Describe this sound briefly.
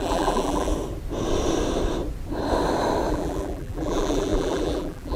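A woman breathing hard while she recovers from exertion.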